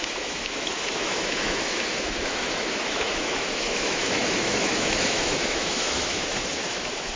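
Waves breaking and washing up a sandy beach, a steady loud rush of surf, with wind buffeting the microphone.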